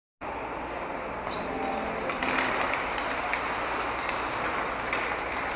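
Ice hockey arena ambience during play: a steady wash of skates on the ice with a faint murmur of voices and a few light clicks. It comes in after a moment of dead silence at a video cut.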